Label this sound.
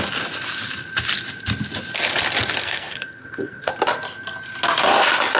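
plastic packaging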